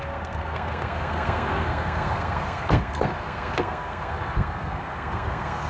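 2017 Jeep Cherokee rear door being opened: a sharp latch click about two and a half seconds in, then a few lighter clicks and knocks, over a steady rushing background noise with a low hum.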